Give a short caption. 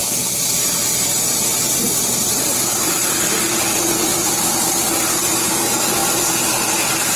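Water-well drilling rig running as its rod bores into the ground.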